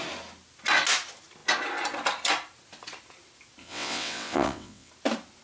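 A wooden drawer being shifted and slid about on a tabletop: wood scraping on wood, with several sharp knocks as it is set down and handled.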